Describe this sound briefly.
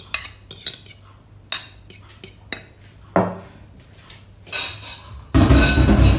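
Fork beating eggs in a ceramic bowl.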